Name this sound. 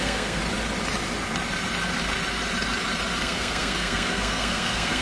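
engine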